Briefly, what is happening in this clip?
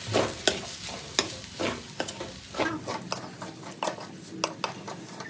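Metal spoon scraping and clinking against a wok while stir-frying noodles.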